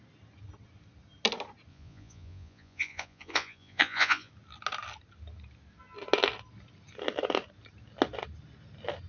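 A person biting and chewing pieces of half-roasted nakumat (edible baked clay): a dozen or so short, dry, crisp crunches one after another, loudest around three and a half seconds in.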